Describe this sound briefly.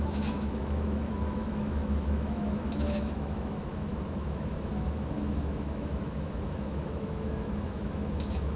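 Utensils and dishes clinking and scraping now and then over a steady low hum, the working sounds of steak being cut and served.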